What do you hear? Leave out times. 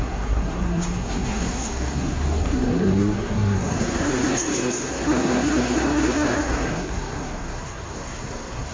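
Heavy vehicle engine running at a construction site, a loud low rumble.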